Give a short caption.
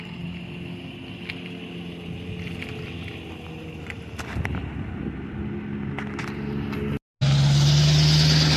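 Pickup trucks towing flatbed trailers loaded with demolition derby cars drive slowly past, engines running.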